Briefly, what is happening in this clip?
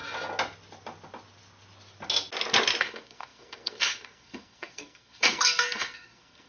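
Metal suspension parts and hand tools clinking and clanking irregularly while a coilover and its brake line bracket are fitted at a car's front wheel hub, with a few sharper knocks spread through.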